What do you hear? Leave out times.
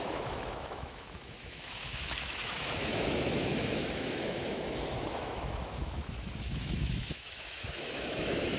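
Sea waves breaking and washing up a beach.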